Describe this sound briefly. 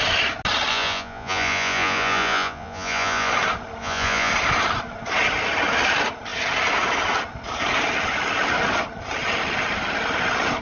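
Turning chisel cutting a spinning cedar spindle on a wood lathe: a rough scraping hiss of the tool peeling off shavings, broken into many short strokes as the tool is lifted and set back.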